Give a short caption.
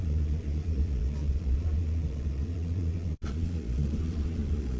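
Steady low rumble inside a Brightline passenger coach under way, the wheel and track noise of the moving train, with a few faint clicks.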